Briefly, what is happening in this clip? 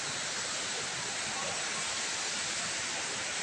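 Steady rush of a large indoor waterfall, even and unbroken, with people's voices faintly beneath it.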